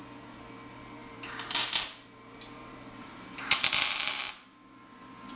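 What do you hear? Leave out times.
MIG (wire-feed) welder arc crackling as a steel mounting plate is welded.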